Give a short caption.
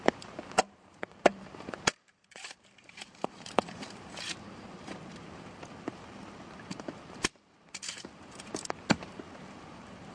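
Axe chopping and splitting a bamboo pole against a wooden stump: irregular sharp knocks at uneven intervals, with a few longer cracking sounds as the bamboo splits.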